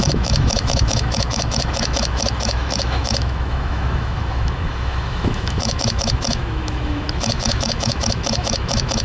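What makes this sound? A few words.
camera shutter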